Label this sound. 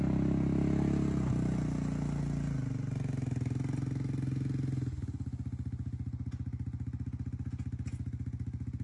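ATV engine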